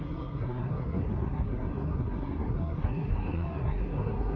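Heavy rain pouring down, with motor traffic passing on the wet road: a steady rush of noise. A faint, thin high tone comes in about three seconds in and lasts a couple of seconds.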